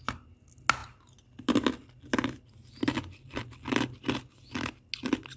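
Freezer frost and ice being chewed: a steady run of crunches, about two a second, with a sharp crack about a second in.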